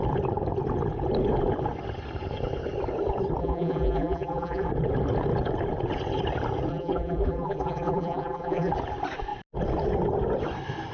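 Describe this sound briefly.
Underwater sound of a diver breathing through his air supply.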